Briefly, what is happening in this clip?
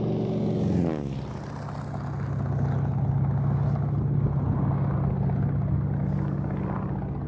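Low-flying biplane's engine and propeller droning as it comes in over the field, growing louder.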